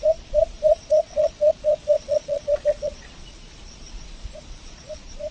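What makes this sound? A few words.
animal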